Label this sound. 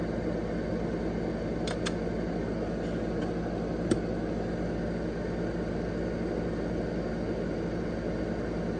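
computer keyboard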